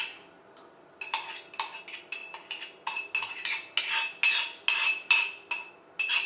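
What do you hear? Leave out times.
Steel spoon clinking, tapping and scraping against a small steel bowl and a steel pot as crushed garlic is spooned into the water. The clinks come in irregular clusters, with short ringing.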